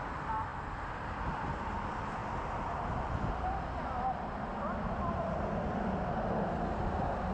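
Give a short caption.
Steady road traffic noise from cars on a multi-lane city road, heard while riding along among them.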